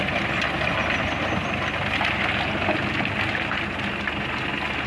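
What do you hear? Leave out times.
Ford Ranger pickup crawling through deep mud: a steady low engine hum, with crackling and spattering as the mud-caked tyres churn the slick clay.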